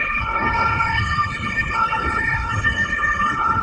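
Ambulance's two-tone siren alternating between a high and a low pitch about every three-quarters of a second, with street noise underneath.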